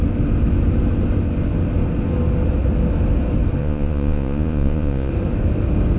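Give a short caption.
Dual-sport motorcycle's engine running at a steady cruise, with road noise, heard from on the bike inside a road tunnel as an even, unbroken rumble.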